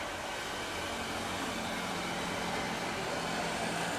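Jet engines of an Airbus A320-family airliner at climb power just after takeoff: a steady rushing noise that grows slowly louder.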